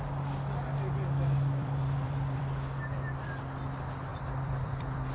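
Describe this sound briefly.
A steady low hum with one higher overtone, over outdoor background noise.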